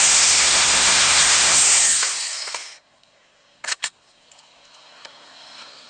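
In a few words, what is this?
angle grinder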